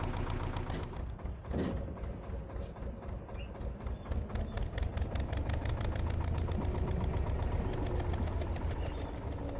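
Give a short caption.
Narrowboat diesel engine running under way, giving a steady, even chug.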